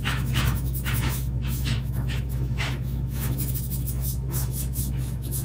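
Small brush scrubbing charcoal powder into drawing paper: quick, scratchy back-and-forth strokes, about two to three a second.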